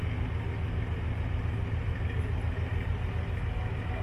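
A passenger ship's engine running with a steady low rumble as the ship cruises along the canal.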